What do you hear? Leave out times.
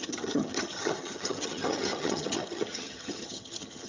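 Hand socket ratchet clicking as the sway bar bracket and end link bolts are run in and tightened, in quick runs of clicks with short pauses between strokes.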